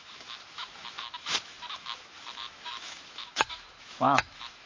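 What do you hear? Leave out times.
Hand digging tool chopping and scraping into rocky soil and dry leaf litter.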